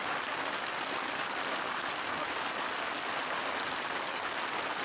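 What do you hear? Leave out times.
A steady, even hiss like rain falling.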